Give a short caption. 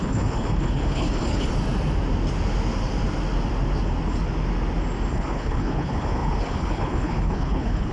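Steady road traffic noise: cars driving past on a multi-lane city street.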